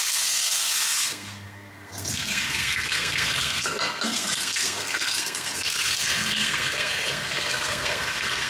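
Water running from a kitchen mixer tap into a stainless steel sink while dishes and a glass are rinsed under the stream. The flow stops briefly about a second in, runs again, and is shut off near the end, followed by a single light knock.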